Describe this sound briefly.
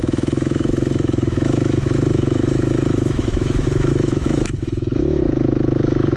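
Dirt bike engine running steadily under throttle while the bike is ridden along a dirt trail.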